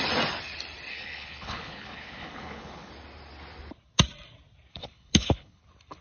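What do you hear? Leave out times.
Mountain bike rolling through dirt jumps.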